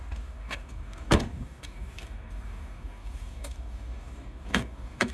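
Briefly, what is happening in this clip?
Several sharp knocks and clicks from a car's tailgate and doors being handled.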